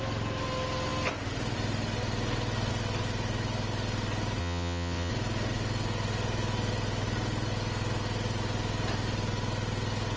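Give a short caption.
Miniature tracked car-recovery machine running steadily as its lifting arms slide under a parked car, a constant engine hum with faint whining tones that shift now and then.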